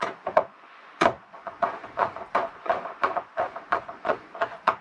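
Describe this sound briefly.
Screwdriver turning a terminal screw on a solar charge controller to clamp a wire.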